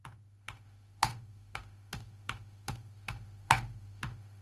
TYPING TINY
Slow typing on a MacBook Pro, clear and simple.